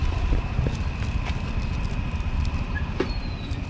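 Low, steady outdoor rumble with a thin, steady high whine over it and a few faint clicks.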